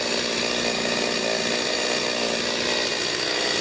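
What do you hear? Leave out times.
Chainsaw running at high revs as it cuts into a white pine trunk.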